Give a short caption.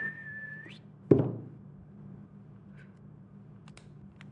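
A short whistle.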